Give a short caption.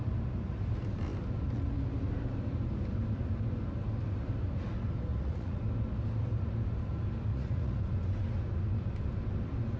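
Steady low rumble aboard a container ship driving into heavy storm seas: engine and hull noise mixed with wind and breaking water.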